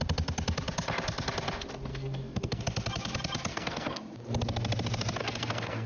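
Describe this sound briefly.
Hammer driving nails into wooden wall framing, a fast, continuous run of blows broken by a few short pauses.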